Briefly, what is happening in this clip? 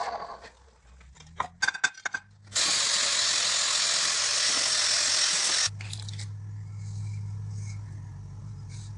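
Pillar drill with a hole saw cutting through a steel plate held in a vise.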